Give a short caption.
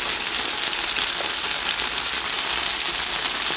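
Spicy stir-fried pork and vegetables sizzling steadily on a hot grill plate.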